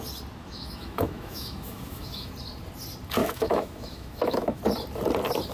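Rocks clunking against each other and the plastic tub, with water sloshing and splashing as a large rock is lifted and turned in muddy water: one sharp knock about half a second in, then a run of clunks and splashes in the second half. Faint bird chirps in the background.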